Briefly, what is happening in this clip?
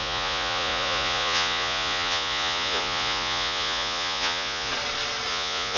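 Angle grinder with a cut-off disc cutting through a mini bike's steel frame tubing.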